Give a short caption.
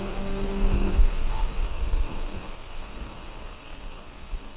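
Insect chorus.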